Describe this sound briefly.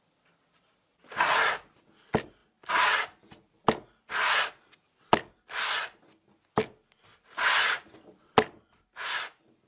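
A turned wooden bowl rubbed by hand against abrasive, a dry scraping of wood.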